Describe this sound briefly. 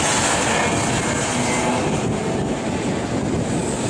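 Vintage two-stroke racing snowmobiles running hard as they race past.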